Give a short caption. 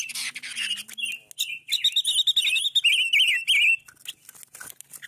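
Silver-eared mesia singing.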